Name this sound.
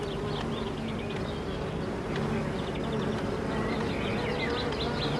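insect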